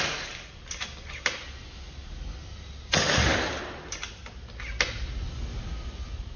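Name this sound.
air rifle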